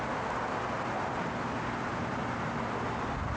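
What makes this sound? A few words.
bird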